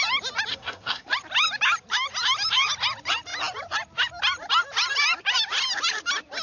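A litter of puppies yipping and whining together, with many short, high cries overlapping in quick succession.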